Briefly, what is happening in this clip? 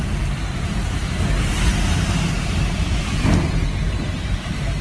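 Typhoon-force wind buffeting the microphone as a steady, rumbling noise, with rain.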